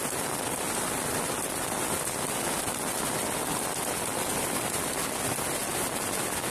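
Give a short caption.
Heavy rain falling steadily, a dense even wash of sound full of fine drop ticks.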